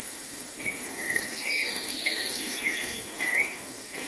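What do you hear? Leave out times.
Outdoor ambience: birds chirping and calling again and again over a steady high hiss.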